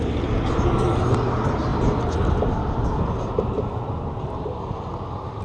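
Road traffic passing on the bridge roadway: a steady low rumble of vehicles that swells early and slowly fades away.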